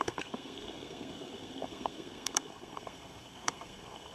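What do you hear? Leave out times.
Steady high-pitched insect drone.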